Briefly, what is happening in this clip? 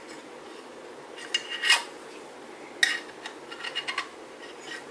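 Flat-blade screwdriver prying the metal main plate out of a Honda CT70 speedometer housing: scattered metallic clicks and short scrapes.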